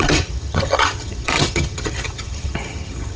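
Trading cards and a plastic card sleeve being handled on a table: two sharp clicks, one under half a second in and one about one and a half seconds in, then soft plastic rustling.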